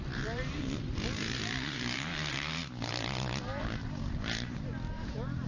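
A pack of off-road dirt-bike engines revving and accelerating hard together, their pitches rising and falling through throttle changes and gear shifts.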